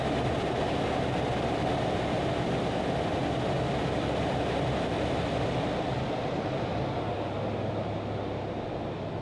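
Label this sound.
car engine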